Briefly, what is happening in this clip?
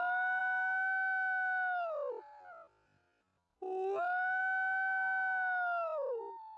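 Beagle baying on a rabbit's trail.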